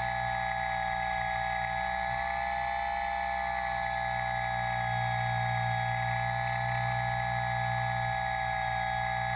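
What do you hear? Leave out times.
Steady high whine of a radio-controlled aircraft's motors and propellers, heard close from its onboard GoPro camera. The pitch shifts slightly now and then, over a low rumble.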